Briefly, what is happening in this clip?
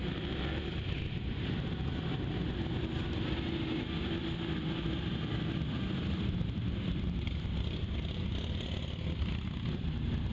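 A column of Harley-Davidson V-twin motorcycles passing at low speed, their engines and exhausts making a steady, loud, deep running sound.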